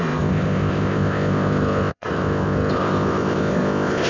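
Steady low hum of motor vehicle engines on the street, with the sound dropping out completely for a moment just after two seconds in.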